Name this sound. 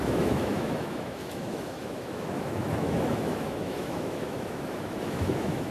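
ocean waves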